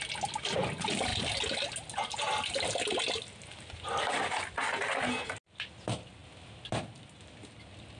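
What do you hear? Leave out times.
Water running from a plastic water tank's tap and splashing over a woven basket being rinsed, with water falling into a bucket below.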